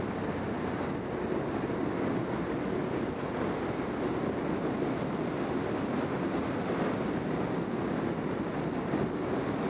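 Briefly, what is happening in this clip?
Steady wind rush on the microphone of a camera mounted on a moving motorcycle, with the bike's engine and tyre noise underneath.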